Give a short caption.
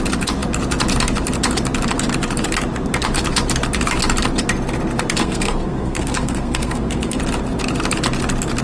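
Duck Viper V2 mechanical keyboard with a stainless steel plate being typed on continuously, a dense, steady run of keystroke clacks.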